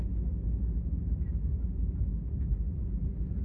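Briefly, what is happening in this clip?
Airbus A320-200 cabin noise heard from a passenger seat: a steady low rumble of engines and airflow with a constant hum over it.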